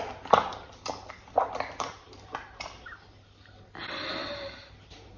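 Light-blue homemade slime squeezed and kneaded by hand: a run of short squishes, then a longer stretching sound about four seconds in as it is pulled apart.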